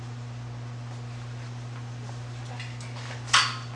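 Scoop stretcher set down onto a padded table: a sudden clatter about three and a half seconds in, then a smaller knock just after.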